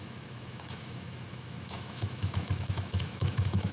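Typing on a computer keyboard: two single clicks about one and two seconds in, then a quick run of keystrokes through the second half.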